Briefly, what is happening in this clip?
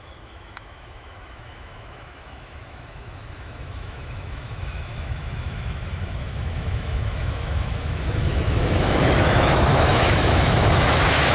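Delta Air Lines Airbus A330-300 jet engines passing close on its arrival.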